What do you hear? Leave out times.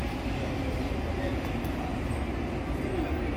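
City street background at night.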